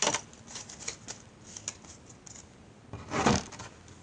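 Playing-card-sized tarot cards being shuffled and flicked in the hands with soft rustles and light ticks, then one sharp slap about three and a half seconds in as a card is laid down on the table.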